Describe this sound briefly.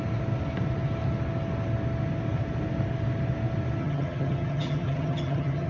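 Boeing 787-9's General Electric GEnx-1B turbofan engines running steadily, heard inside the cabin in flight: a constant low rumble with a steady hum tone above it.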